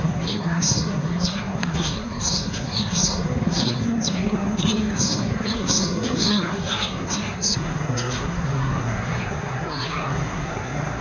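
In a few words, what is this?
bird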